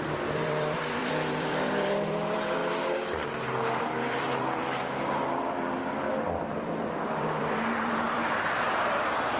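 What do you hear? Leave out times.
Several cars passing one after another at speed through a bend, their engine notes overlapping and rising in pitch in steps as they accelerate and shift gears, each swelling and fading as it goes by.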